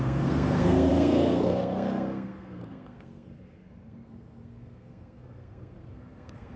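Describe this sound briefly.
Sports car engines accelerating hard one after another.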